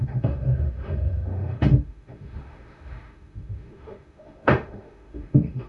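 Handling noise of a soldering iron stand being shifted on a wooden desk. A low rumbling shuffle runs for about two seconds, with sharp knocks about one and a half seconds in, about four and a half seconds in, and at the end.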